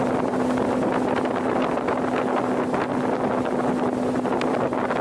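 Boat motor running at a steady pitch while the boat is underway, with wind rushing over the microphone.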